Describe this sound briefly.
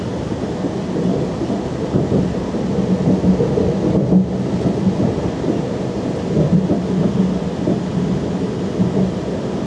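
Steady low rumble of a Talent 2 electric regional train running at speed, heard inside the passenger cabin: wheels running on the rails with a faint motor hum and a few small jolts.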